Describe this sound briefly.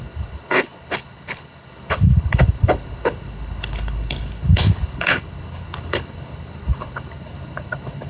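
Small plastic charms clicking and clattering as they are handled and set down. There are scattered single taps.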